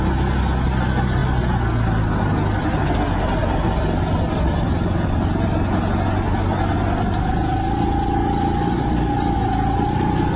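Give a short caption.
Rental go-kart engine running hard, heard onboard with a steady loud rush of noise. Its note drops and climbs back up several times as the engine speed falls and picks up again.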